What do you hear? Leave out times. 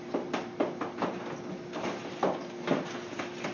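Light plastic clicks and rattles of a window air conditioner's accordion side panel being fitted and slid onto its side track.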